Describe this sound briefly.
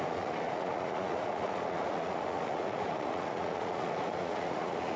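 Electric commuter trains running on steel rails.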